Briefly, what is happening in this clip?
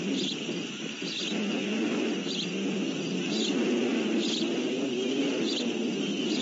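Insects chirping steadily outdoors.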